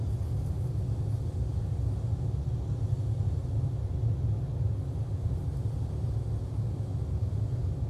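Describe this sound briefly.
Jet airliner cabin noise during the climb just after takeoff: the engines give a loud, steady low rumble.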